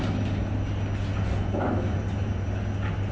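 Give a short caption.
Steady low hum inside a 1988 KONE cargo elevator car, with scattered clicks and clunks from the car doors and buttons.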